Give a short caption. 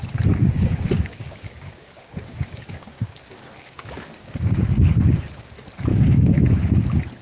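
Wind buffeting the microphone in three uneven low rumbling gusts.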